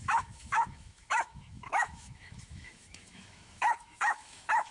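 Jack Russell terrier play-barking at a stick held out to it: short, sharp, high barks, four in quick succession, a pause of about two seconds, then three more.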